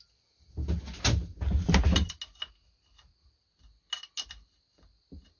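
Metal hand tools handled on a workbench: a burst of clattering and scraping about a second in, then scattered light metallic clicks and clinks as a socket is worked onto a chainsaw muffler bolt.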